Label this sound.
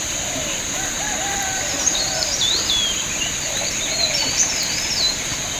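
birds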